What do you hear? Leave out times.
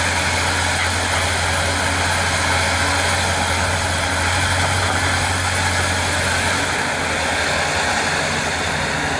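Diesel engine of a large Hitachi hydraulic excavator running steadily under load as it digs.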